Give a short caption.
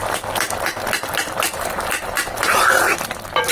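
Steel ladle stirring chickpea curry in an iron kadhai.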